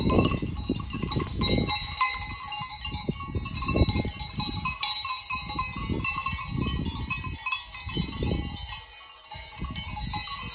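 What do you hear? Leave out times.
Several bells on grazing alpine livestock ringing on and off, overlapping at different pitches, under an uneven, gusty low rumble.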